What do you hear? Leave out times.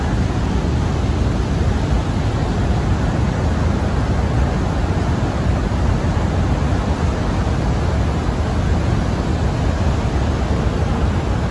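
The Rhine Falls, a large river waterfall, rushing close by: a loud, steady roar of falling water, unchanging throughout.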